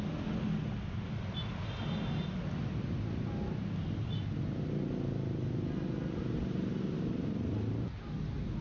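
Steady road traffic: car and motorcycle engines running close by, with a brief dip in level about eight seconds in.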